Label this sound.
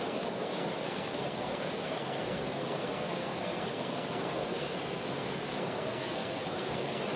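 water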